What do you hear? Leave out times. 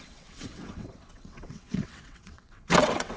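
Camping gear being handled and shifted in a plastic crate: soft irregular knocks and rustles.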